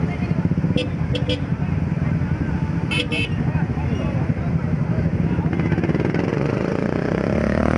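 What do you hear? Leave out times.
A crowd of motorcycles and scooters running together at low speed in a procession, with horns tooting on and off and people's voices shouting over the engines.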